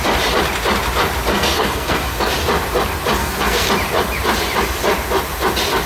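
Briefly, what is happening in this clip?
Romanian steam locomotive 131 060 working hard under load, its exhaust beating out loud, regular chuffs.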